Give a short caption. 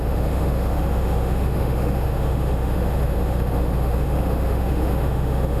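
Piston engine and propeller of a Diamond single-engine light aircraft idling, heard from inside the cockpit.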